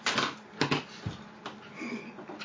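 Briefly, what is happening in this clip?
Needle-nose pliers and wire leads being handled: a string of irregular sharp clicks and rattles.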